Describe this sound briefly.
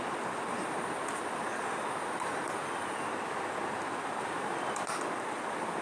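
Steady background noise with a few short sharp clicks.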